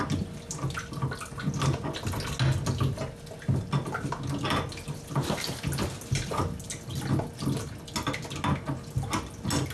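Irregular small metal clicks and knocks as a crescent wrench turns a threaded fitting on a water supply pipe at the wall.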